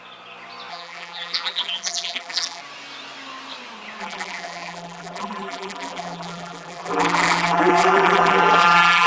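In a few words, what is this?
car engine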